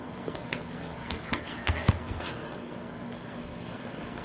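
Scattered light taps and a couple of louder soft thumps about two seconds in, from a barefoot child's hands and feet on a concrete patio as he gets up and moves off, over a faint steady hiss.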